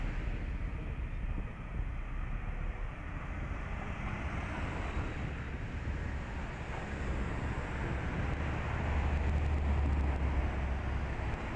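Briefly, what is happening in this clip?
Fireworks display heard as a dense, continuous rumble of many shells bursting together, with no single bangs standing out.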